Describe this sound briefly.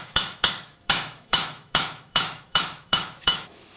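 Hand hammer striking a red-hot steel sword blade on an anvil.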